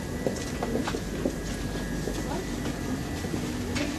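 Supermarket background noise: a steady hum and low rumble with a faint steady high tone, distant voices, and scattered light clicks and knocks.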